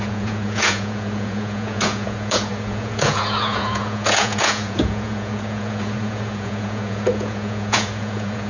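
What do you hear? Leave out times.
Nerf blasters firing and foam darts striking furniture and boxes: scattered sharp clicks and snaps, some in quick runs of two or three.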